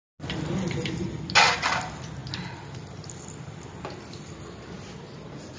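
Hot oil sizzling as battered green chili fritters deep-fry in a steel kadai, with a loud clatter of a slotted metal spoon against the pan about a second in.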